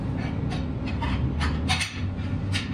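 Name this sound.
metal tools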